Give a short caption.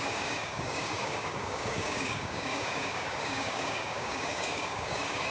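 Express passenger train coaches running through a station at speed without stopping.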